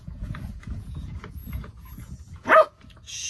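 A dog barks twice, two short barks about a second apart near the end, over a low rumble.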